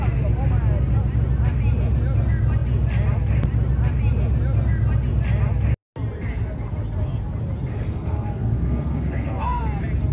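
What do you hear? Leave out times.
Crowd chatter over a steady, low engine rumble from a car running nearby.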